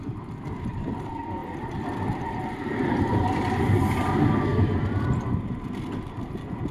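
A tram passing close by. Its low rumble grows from about two and a half seconds in, is loudest around the middle, and eases off again, with thin steady tones ringing above it. Under it runs the steady noise of a bicycle riding along.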